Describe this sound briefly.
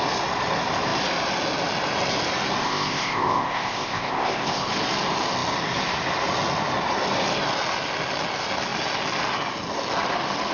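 Oxy-fuel torch flame hissing steadily while it heats cast iron red-hot for a bronze braze.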